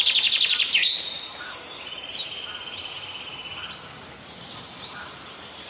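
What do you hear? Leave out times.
Several birds calling.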